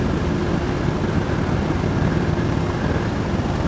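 Steady low rumble of outdoor traffic noise with a faint steady hum underneath, no distinct events.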